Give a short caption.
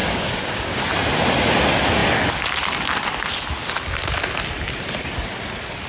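Gentle surf and wind buffeting the microphone.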